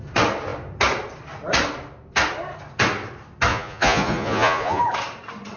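A rapid series of about nine hard hammer blows, roughly one every two-thirds of a second, smashing items on a wooden stump, each with a short crashing, clattering tail.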